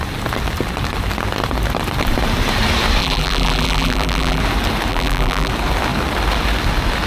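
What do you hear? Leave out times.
Rain falling.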